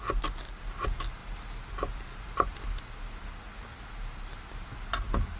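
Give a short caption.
Kitchen knife chopping a garlic clove on a wooden cutting board.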